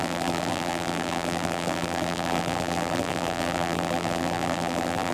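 A ferry's engine drones steadily under the rush of its churning wake.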